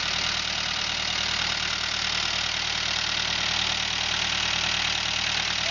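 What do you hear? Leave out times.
2003 Taishan TS354C tractor's four-cylinder Yangdong diesel engine idling steadily.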